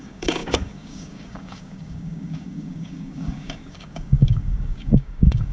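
Light clicks, then about two-thirds of the way in a run of dull knocks, as a hand and tools work the bolts of a new water pump in a VW TDI engine bay.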